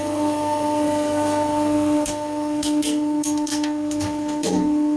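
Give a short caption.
Hydraulic press motor humming steadily as the ram crushes a polished metal pot, with a run of sharp cracks and pops as the metal buckles and folds.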